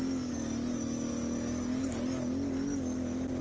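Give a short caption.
Kawasaki KFX 700 V-Force quad's V-twin engine, heard from the rider's seat, running hard over sand with the throttle opening and closing, its pitch wavering up and down.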